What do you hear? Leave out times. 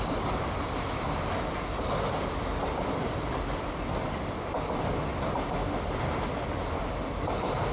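Autorack freight cars rolling past: a steady rumble of steel wheels on rail, broken by scattered sharp clicks and knocks, with brief faint high wheel squeals now and then.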